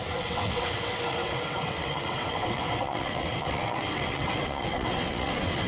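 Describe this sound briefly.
Stockholm metro train pulling into the station and slowing down. A falling whine and steady high-pitched tones sit over a rumble of wheels on rails, and it all grows louder as the train draws alongside.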